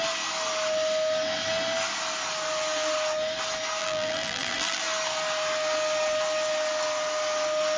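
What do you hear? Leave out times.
Vacuum cleaner running steadily while its nozzle is passed over a dog's coat.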